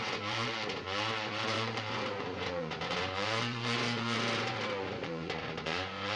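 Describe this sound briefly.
Suzuki Raider motorcycle engine revved hard again and again on a stand.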